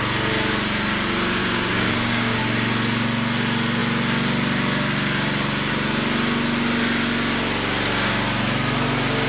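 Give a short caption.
Truxta 4x4 mini dumper's small engine running steadily under load, its pitch rising and falling a little as the laden dumper is driven along.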